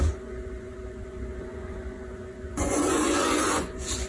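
Pencil and metal ruler on paper: a short knock just after the start as the ruler is set down, then about a second of faint scratchy rubbing near the end as a line is drawn along the ruler.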